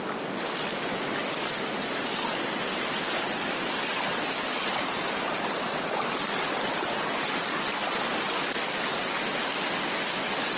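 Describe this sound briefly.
Ocean surf breaking and washing over the shallows in a steady rush.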